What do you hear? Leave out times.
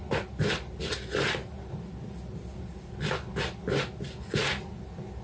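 Fingertips rubbing margarine into self-raising flour in a plastic mixing bowl: soft rustling strokes in two bursts of about four.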